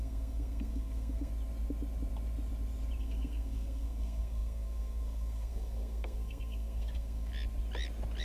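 A steady low rumble with a faint hum under it. A brief bird trill comes about two and a half seconds in. Near the end a bird calls in a quick series of repeated rising-falling notes.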